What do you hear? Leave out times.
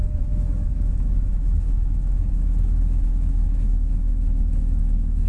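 MAZ-206 city bus's diesel engine idling.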